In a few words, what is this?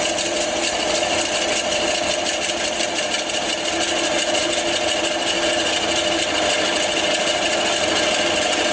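drill press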